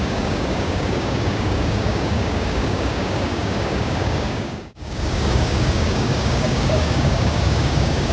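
Cascada Dora waterfall: a steady, loud rush of falling water, breaking off for an instant about four and a half seconds in.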